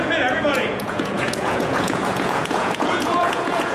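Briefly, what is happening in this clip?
Men's voices talking, over crowd chatter and scattered clicks and footfalls in a large hall.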